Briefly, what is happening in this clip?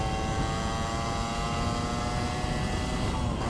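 Suzuki Satria 120 single-cylinder two-stroke motorcycle engine on the move, shifting up through the gears.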